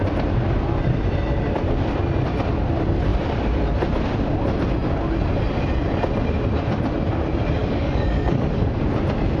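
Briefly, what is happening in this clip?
Long freight train of autorack cars rolling steadily past: a continuous rumble of steel wheels on rail with a running clickety-clack as the wheels go by.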